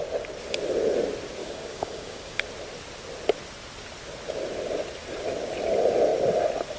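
Muffled water noise picked up by an underwater camera, swelling and fading in slow surges, with a few faint sharp clicks.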